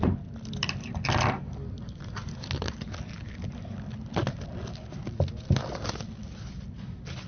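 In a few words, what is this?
plastic wrap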